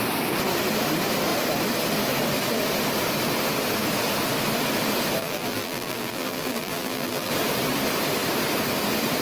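Small waterfall and stream cascading over rocks: a steady, even rush of falling and tumbling water.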